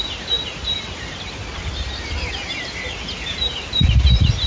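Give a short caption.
Wild birds singing.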